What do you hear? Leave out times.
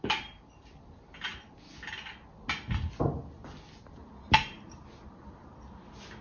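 Table being set: ceramic plates set down on a cloth-covered table and metal knives and forks laid on them, a run of short, sharp clinks of metal on china.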